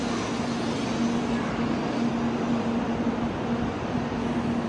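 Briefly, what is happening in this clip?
N700-series Shinkansen train pulling into the platform, a steady rush of running noise from the passing cars with a low steady hum underneath.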